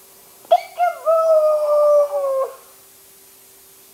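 A baby's long vocal call: a short sharp yelp just under a second in, then one held, steady note sliding slightly down in pitch for nearly two seconds before it stops.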